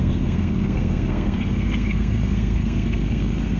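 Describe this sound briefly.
Motorcycle and trike engines running steadily, with scattered light clicks.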